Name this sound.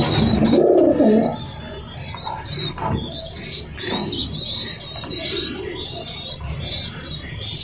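pigeon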